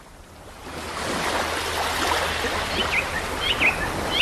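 Steady rush of water fading in about a second in, with a few short, high, falling chirps in the last two seconds.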